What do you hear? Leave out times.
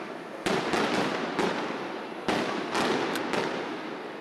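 Aerial fireworks display.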